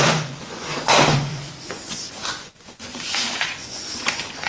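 Handling noise of a homemade plastic-bucket blender being taken apart to empty it: a sharp knock and scrape about a second in as the bucket is worked free of its drill mount, then faint plastic clicks and rattles.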